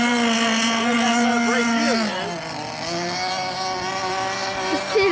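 Radio-controlled boat's motor running steadily, its pitch dropping about two seconds in as it eases off.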